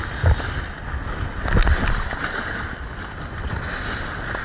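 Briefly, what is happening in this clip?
Kiteboard planing over choppy water: a steady rush of water and spray, broken by irregular slaps and knocks as the board hits the chop.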